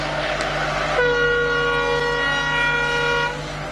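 Indian Railways EMD diesel locomotive's air horn sounding one long blast of several tones at once, starting about a second in and cutting off after a little over two seconds, over a low steady hum.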